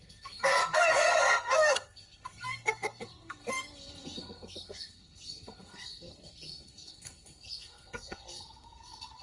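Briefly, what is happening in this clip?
Khmer village chickens clucking around the yard.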